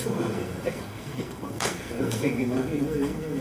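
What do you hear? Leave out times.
Indistinct low voices talking in a hall.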